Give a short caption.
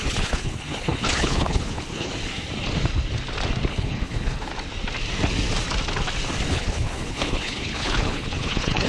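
Wind buffeting the microphone over the rumble of mountain bike tyres rolling fast down a dirt trail, with the bike rattling and knocking over bumps and roots.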